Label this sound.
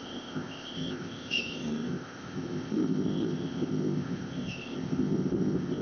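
wind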